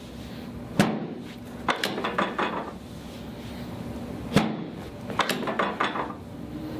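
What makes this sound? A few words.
drop table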